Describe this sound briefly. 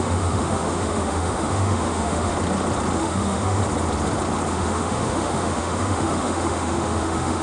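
AŽD 71 level-crossing warning bell, the classic electric bell, ringing continuously while the red lights flash, warning of an approaching train. A waiting car's engine idles underneath.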